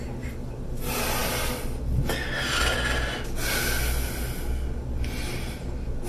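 A man breathing heavily in and out: several long, noisy breaths of about a second each, with short pauses between them.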